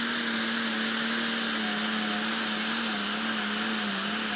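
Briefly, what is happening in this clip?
Turbocharged diesel engine of a Pro Stock pulling tractor running at full throttle under load while pulling the weight sled.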